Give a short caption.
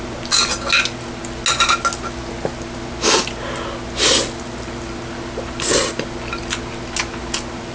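Metal chopsticks clicking and scraping against a saucepan while noodles are mixed and lifted.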